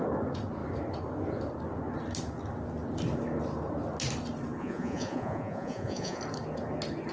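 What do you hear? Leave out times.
Screwdriver turning the terminal screws of a duplex receptacle to tighten the wires down.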